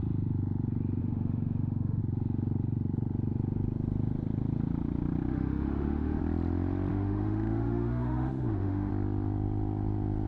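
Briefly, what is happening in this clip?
Hawk 250 dual-sport motorcycle's single-cylinder four-stroke engine running under way through its aftermarket JFG bolt-on exhaust.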